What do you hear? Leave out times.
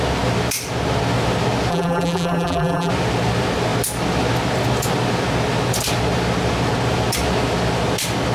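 Shots from a Beretta 92FS Compact 9mm pistol fired slowly one at a time.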